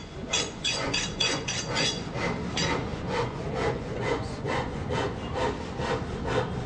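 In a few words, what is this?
knife sharpening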